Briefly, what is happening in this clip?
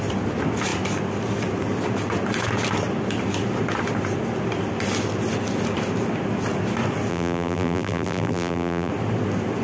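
A knife run around the inside of an aluminium cake pan, scraping and rustling the paper lining to loosen the cooked banana cake: scattered light scratches and papery crinkles.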